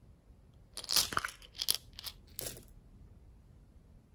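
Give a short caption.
Small plastic cases and caps being handled and opened.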